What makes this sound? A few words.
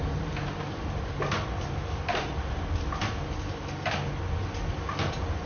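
wood fire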